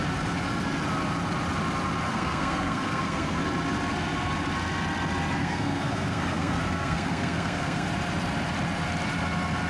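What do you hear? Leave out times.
Yanmar AW82V rice combine harvester running steadily, its diesel engine droning under a higher whine that slowly rises and falls in pitch.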